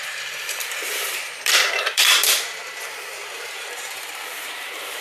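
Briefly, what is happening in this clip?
Marbles rolling and clattering through a plastic marble run.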